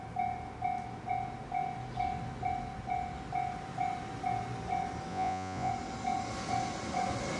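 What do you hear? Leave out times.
Japanese railway crossing bell ringing its steady repeating 'kan-kan' tone.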